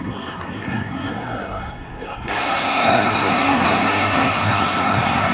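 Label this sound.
buzzer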